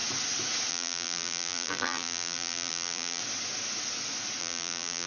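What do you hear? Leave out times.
Pineapple pieces sizzling in hot oil in a wok, loudest as they go in and slowly dying down, while a spatula stirs them.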